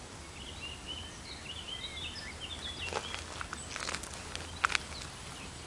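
Shoes shifting and crunching on a gravel path, with a few sharp crunches about two and a half, three and a half and four and a half seconds in, the last the loudest. A small bird chirps a quick run of notes through the first half.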